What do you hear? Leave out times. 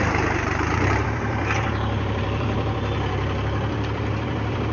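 Tractor diesel engine running steadily, pulling a cage-wheeled puddler through flooded paddy mud.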